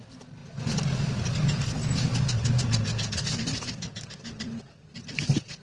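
A vehicle engine rumble comes in about half a second in, holds steady, and fades near the end. Light scratching of a craft knife cutting paper can be heard before and after it.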